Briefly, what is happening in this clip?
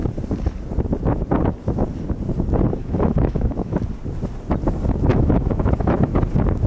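Strong Arctic wind battering the microphone in a snowstorm, a loud low rumble that surges and drops in irregular gusts.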